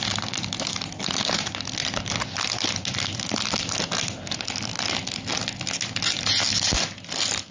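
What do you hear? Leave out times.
Plastic wrappers of Britannia Cake Gobbles snack cakes crinkling and tearing as they are opened and pulled off by hand, in dense irregular crackles.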